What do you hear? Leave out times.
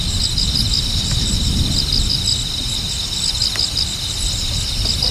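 Crickets chirping: a steady high trill with short chirps repeating in quick groups, over a low rumble and a few faint clicks.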